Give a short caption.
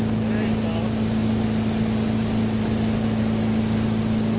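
Ski boat engine running steadily at speed, with a constant hiss of spray and wind.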